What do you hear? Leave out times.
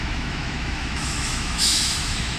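Double-decker diesel buses idling, a steady low engine hum.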